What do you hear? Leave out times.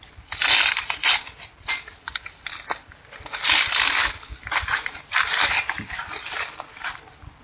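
A large knife shaving and splitting a bamboo pole: irregular bursts of tearing and scraping, with a few sharp knocks of the blade on the cane.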